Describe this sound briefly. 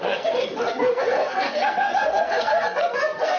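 Laughter: an unbroken run of short, rapid laughing sounds from people's voices.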